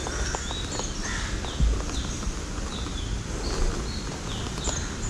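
Cloth rubbing over a motorcycle's plastic fairing and windscreen, with a few short handling knocks, one a little stronger about two seconds in. Birds chirp over it, many short, quickly falling high notes.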